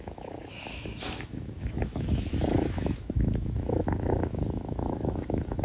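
Young flame point Siamese kitten purring steadily.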